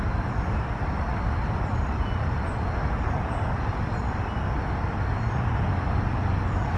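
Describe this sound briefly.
Steady outdoor background noise, mostly a low rumble like distant road traffic, with faint high chirps scattered through it.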